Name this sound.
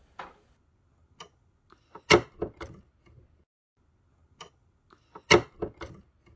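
monitor stand assembly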